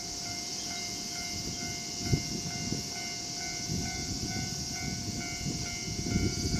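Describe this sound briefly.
An EF65 electric locomotive hauling flat wagons loaded with long rails approaches slowly.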